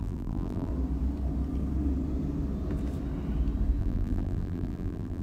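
A low steady rumble that swells a little through the middle, with a few faint taps of a white pen dabbing dots onto paper.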